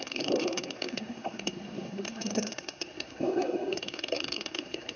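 Sperm whale clicks recorded underwater: trains of rapid, evenly spaced clicks that speed up into buzzing runs, twice, mixed with lower short squeaks and whines.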